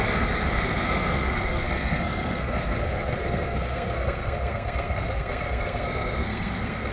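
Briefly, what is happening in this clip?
Motorcycle engine accelerating out of a hairpin bend.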